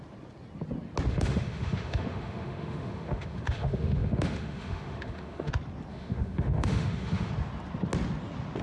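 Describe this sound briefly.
Fireworks display.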